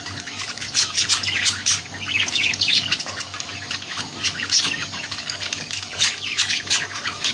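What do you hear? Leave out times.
Budgerigars chirping and warbling in quick, irregular runs of short high calls, over a faint steady hum.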